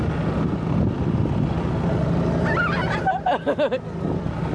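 Golf cart running as it drives along, a steady motor drone with a haze of noise. A voice calls out briefly about two and a half seconds in.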